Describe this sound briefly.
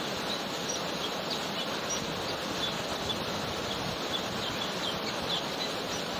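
Waterfall pouring over rocks in a steady rush, with small birds chirping over it again and again.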